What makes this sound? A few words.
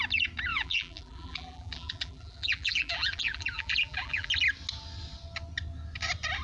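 budgerigar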